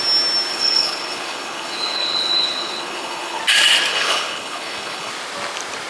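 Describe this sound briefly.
Railway level-crossing barrier booms lowering, with a faint steady hum from the drive.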